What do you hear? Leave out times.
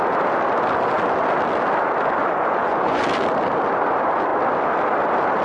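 Air rushing over the microphone of a camera riding on a model aircraft in flight: a steady, dense rush with a few brief louder gusts.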